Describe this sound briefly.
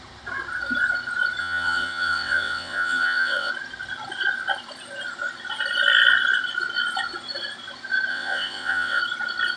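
Handheld electric facial massager running, a motor hum that swells and fades as it is moved over the face.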